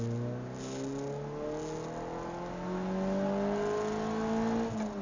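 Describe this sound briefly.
Peugeot 306 Rallye's four-cylinder engine, heard from inside the cabin under hard track driving.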